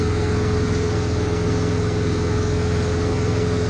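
Single-engine piston light aircraft's engine and propeller droning steadily in flight, heard inside the cockpit, with a steady humming tone running through it.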